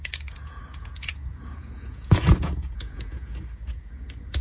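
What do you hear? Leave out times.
Small steel spanner turning the magnet-fixing nut on a Hornby Dublo locomotive's diecast chassis: light irregular metallic clicks and taps.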